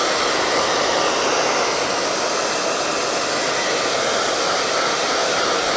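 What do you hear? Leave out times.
Hand-held hair dryer blowing steadily, drying a fresh coat of matte varnish.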